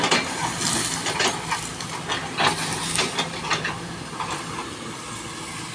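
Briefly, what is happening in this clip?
SANY SY215C hydraulic excavator running under load, its engine a steady hum, while the bucket crunches and splits felled oil palm trunks and fronds with many sharp cracks and knocks.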